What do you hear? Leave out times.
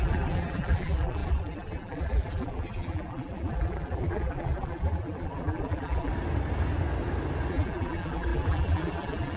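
ALCO RS-1 locomotive's turbocharged ALCO 539 diesel engine running under load as it pulls hopper cars, a deep steady rumble.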